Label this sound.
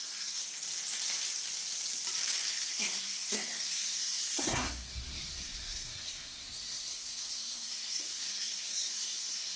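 frying pan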